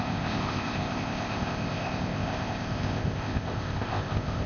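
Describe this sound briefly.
Vintage farm tractor engine running steadily under load as it drags a weight-transfer pulling sled.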